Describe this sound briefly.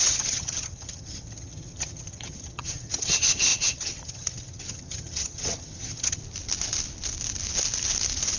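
Jack Russell terriers rummaging through a pile of dry sticks and dead leaves: twigs crackle and snap and leaves rustle in irregular bursts.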